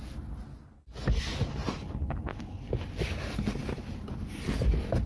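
Hands handling a plastic interior trim cover on a car's rear parcel shelf: a few scattered light clicks and knocks over a low steady rumble.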